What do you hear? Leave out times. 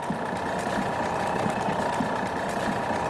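Large commercial stand mixer running steadily with its paddle beating torrone nougat.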